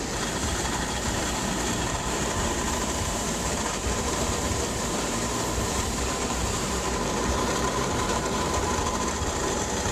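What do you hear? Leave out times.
Bench grinder fitted with a Scotch-Brite wheel running steadily, a continuous hiss with a faint whine, as the sharp edges of a piston are worked against the spinning wheel to deburr them.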